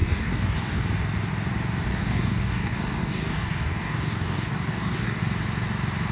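Steady low rumble of outdoor background noise with a faint hiss above it, with no distinct events.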